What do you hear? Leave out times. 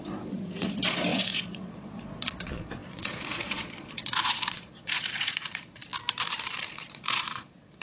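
Cats and kittens eating together from a shared plastic tray.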